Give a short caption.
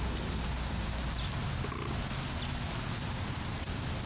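Steady hiss of light rain, with a few brief yips from Doberman puppies spread through it.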